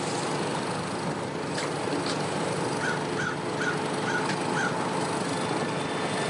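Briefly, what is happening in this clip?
Steady outdoor background noise.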